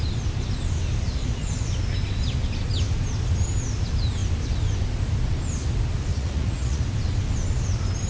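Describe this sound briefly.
Many short, high bird chirps, each falling quickly in pitch, come in clusters.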